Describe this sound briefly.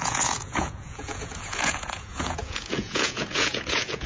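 Hands squeezing and tearing a large fluffy, stringy slime, with a dense run of soft crackles and tearing sounds.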